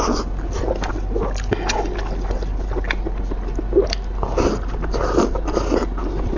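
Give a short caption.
Eating sounds of soft, chewy offal in oily chili sauce, eaten by hand: wet biting, chewing and smacking, with squishing from gloved hands, as a dense, irregular run of clicks and smacks.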